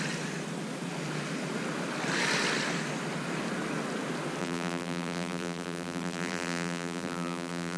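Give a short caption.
Small waves lapping and washing over a shingle beach.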